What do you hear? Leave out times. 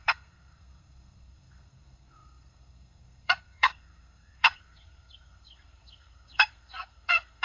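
Wild turkey hen cutting.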